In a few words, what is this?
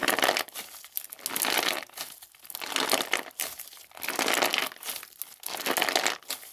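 slime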